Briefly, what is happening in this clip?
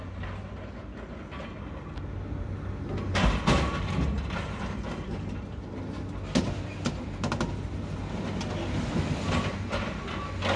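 Diesel engine of a wheeled scrap material handler running steadily, with repeated crunching, scraping and clanging of sheet metal as its orange-peel grapple tears apart an armored truck body.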